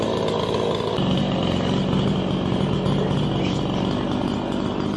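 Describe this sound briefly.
Chainsaw cutting tree branches, its engine revving up and dropping back again and again.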